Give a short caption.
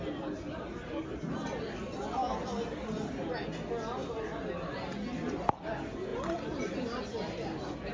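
Indistinct chatter of restaurant diners filling the room, with no clear words.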